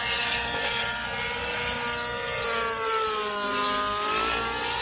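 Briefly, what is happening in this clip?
Neo Caliber GT15 radio-control helicopter flying, its small engine and rotors making a whine that rises and falls in pitch as it manoeuvres. The owner suspects the engine is running poorly.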